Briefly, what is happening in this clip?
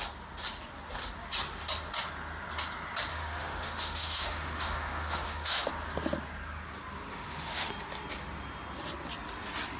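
Handling noise.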